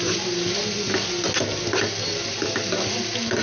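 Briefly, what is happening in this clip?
Chopped onions, tomatoes and capsicum frying in oil with a steady sizzle.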